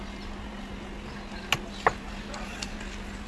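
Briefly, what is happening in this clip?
A screwdriver prying the plastic terminal-box cover off an electric motor.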